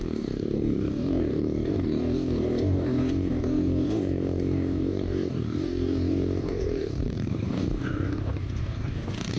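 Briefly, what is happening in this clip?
Kawasaki KLX110 pit bike's small single-cylinder four-stroke engine being ridden hard on a dirt trail, its pitch rising and falling as the throttle is worked through turns and bumps. Scattered knocks and rattles come from the bike over rough ground.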